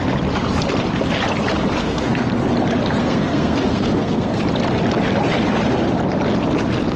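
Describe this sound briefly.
Steady wind on the microphone over small waves lapping in rocky shallows, with a few faint clicks.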